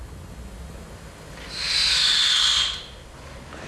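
A single breathy hiss lasting just over a second, starting a little under two seconds in.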